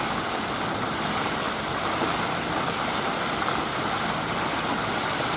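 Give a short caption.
Steady ambient noise: an even hiss with no distinct events.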